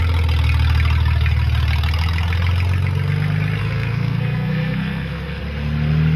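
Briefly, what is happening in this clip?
Freshly rebuilt 1951 Studebaker Champion's flathead six-cylinder engine running and being revved, rising and falling in pitch.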